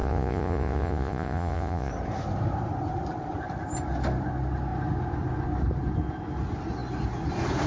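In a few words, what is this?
combine harvester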